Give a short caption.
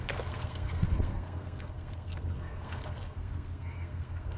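Kayak paddle strokes: the blades dip and splash in sea water, with water dripping off them, over a steady low rumble.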